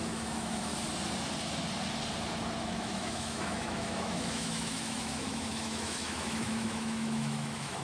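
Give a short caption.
Concrete mixer pump running steadily: a constant machine hum and drone with a dense hiss of working machinery as concrete pours from the turning mixing drum into the pump hopper.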